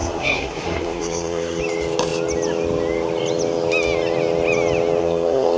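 Wild birds giving short, high chirping calls in small clusters several times, over a steady droning hum that grows slightly louder. A single brief click about two seconds in.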